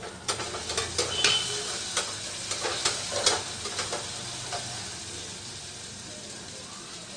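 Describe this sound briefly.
Metal spoon stirring and scraping in a pot of sizzling food.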